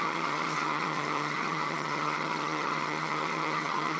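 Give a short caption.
Steady whirring noise like a running fan or motor, unchanging throughout.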